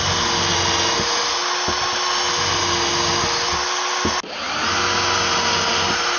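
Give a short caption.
Cordless drill running at a steady speed as it bores 3 mm locating holes through the UJK Parf guide into the wooden workbench top.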